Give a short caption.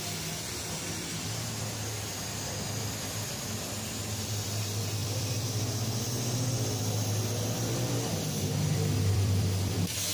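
CNC plasma torch cutting a metal sheet: the arc gives a loud, steady hiss.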